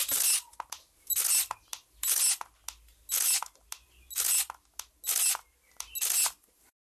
Camera Flash Sound
Camera flash and shutter sound.
flash, camera, Digital, shutter, OWI